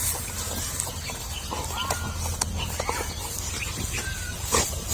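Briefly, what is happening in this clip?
Bully-type dog rolling on its back in grass, making short irregular vocal noises among the rustling of the grass under its body.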